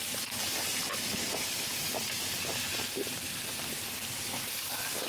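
Pork belly sizzling on the grill as a steady hiss, with several light clicks and taps scattered through it.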